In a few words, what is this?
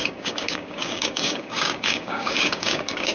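paper packet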